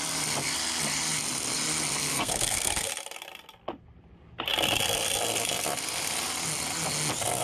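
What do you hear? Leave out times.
DeWalt 20V MAX DCST922B cordless string trimmer running on its low speed setting.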